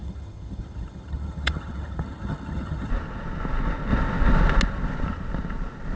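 Mountain bike rolling fast over a dirt trail: low tyre and wind rumble on the helmet-mounted camera, with a faint steady whirr. Two sharp clacks of the bike rattling over bumps come about one and a half and four and a half seconds in.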